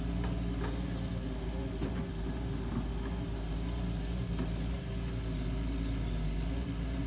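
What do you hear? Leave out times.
Doosan DX140W wheeled excavator's diesel engine running steadily as it digs, with a few faint knocks.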